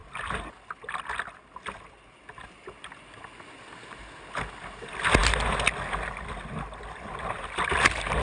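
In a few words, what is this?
whitewater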